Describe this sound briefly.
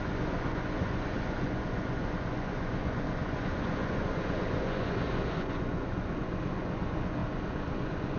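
A steady, even rumbling noise with a faint constant hum, unchanging throughout, with no distinct knocks or clicks.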